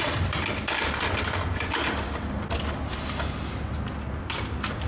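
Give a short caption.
Irregular clicks and snaps of pliers and stiff copper electrical wires being handled, cut and bent at a breaker panel.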